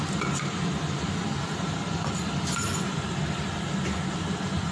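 Silicone spatula stirring and scraping chicken filling in a non-stick frying pan, with a few light clicks of utensil on the pan, over a steady low hum.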